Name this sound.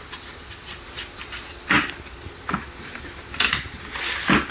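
gun case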